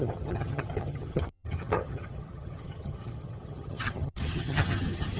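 A few light clicks and taps of kitchen utensils or dishes over low background noise, broken by short sudden dropouts where the clip is cut.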